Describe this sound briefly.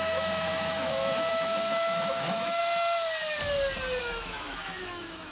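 Trim-router spindle on a desktop CNC router running with a steady high whine as it finishes engraving a wooden board.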